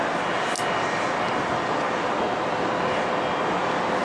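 Steady wash of distant city traffic noise heard from high above the street, with one brief sharp click about a second in.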